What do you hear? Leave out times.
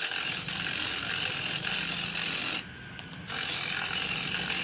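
Motorised coconut grater running, its spinning toothed drum shredding the flesh of a coconut half pressed against it: a steady motor hum under a loud rasping scrape.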